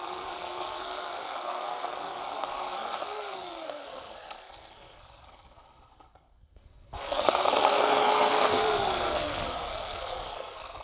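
Small 8-amp electric chainsaw with a 14-inch bar cutting a hardwood railroad tie. The motor runs steadily, then is let off about three seconds in and winds down. It is squeezed on again, suddenly and louder, about seven seconds in, and winds down once more near the end.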